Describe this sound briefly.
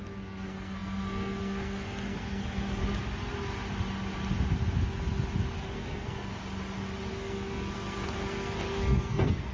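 Refuse truck's hydraulic bin lifter and power take-off running with a steady hum while a wheelie bin is lifted and tipped.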